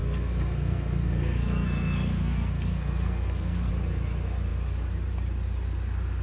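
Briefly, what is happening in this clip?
Steady low rumble of a running motor.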